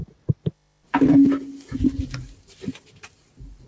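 Handling noise from a headset microphone being swapped: scattered clicks, rustles and small knocks, with a louder rustle about a second in. A short laugh comes at the very start.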